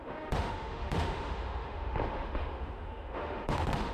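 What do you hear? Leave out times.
Aerial firework shells bursting overhead.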